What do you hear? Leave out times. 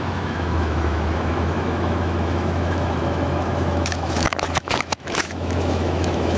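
Leaves and twigs rustling and crackling as a hand works a small bird's nest free from the branches.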